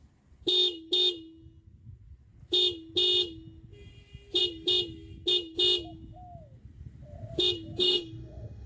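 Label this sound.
vehicle horn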